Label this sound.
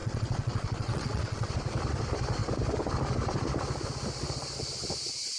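motorcycle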